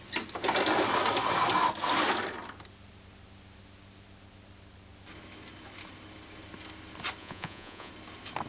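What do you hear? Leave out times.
Hands handling polystyrene foam wing-core blocks.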